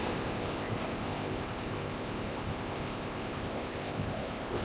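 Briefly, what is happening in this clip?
A steady, even rushing noise that does not change.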